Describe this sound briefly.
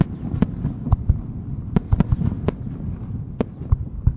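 Aerial firework shells bursting.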